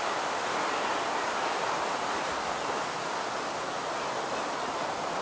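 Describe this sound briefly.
Steady rushing hiss of woodland ambience as a 7¼-inch gauge miniature steam train with loaded passenger carriages rolls towards the listener along the track.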